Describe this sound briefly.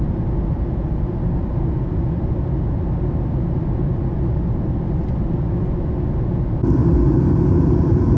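Steady rumble of airflow and engines inside the cabin of a Boeing 737 MAX 9 airliner.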